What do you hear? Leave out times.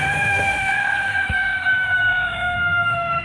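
Heavy rescue fire truck's siren wailing.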